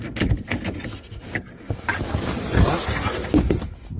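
Handling noise as the small backup battery is pulled out of a BMW telematics unit's battery compartment: scattered clicks and knocks, with a rustling hiss from about two seconds in.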